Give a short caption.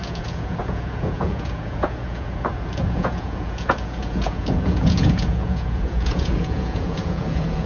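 Cabin noise inside a 500-series Shinkansen under way: a steady low rumble with scattered light clicks and knocks.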